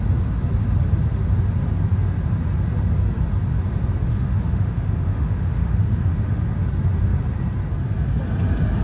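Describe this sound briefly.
Steady low rumble and hiss of an Airbus A220-300 cabin while the aircraft sits on the ground, the noise of its air conditioning.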